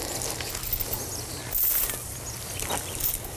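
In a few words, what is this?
roller crimper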